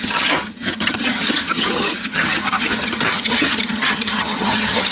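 A cardboard subscription box being opened by hand: a run of irregular rustles and scrapes of cardboard and packing material.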